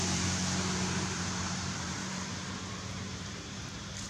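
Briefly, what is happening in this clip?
A motor vehicle driving past.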